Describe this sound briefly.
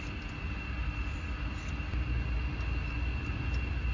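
A round file rasps in quick, even strokes inside the cut end of a copper pipe, removing the rolled edge that a wheel-type pipe cutter leaves.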